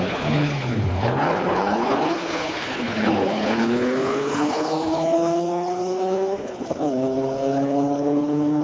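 BMW M3 pulling away hard and accelerating, its engine pitch climbing steadily through the revs, with one upshift about six and a half seconds in, after which it climbs again.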